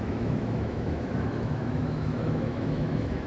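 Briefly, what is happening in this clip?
Steady low rumble of background ambience, with no distinct events standing out.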